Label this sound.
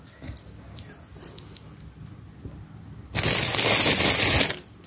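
plastic bag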